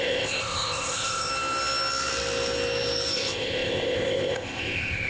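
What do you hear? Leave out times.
Table saw running.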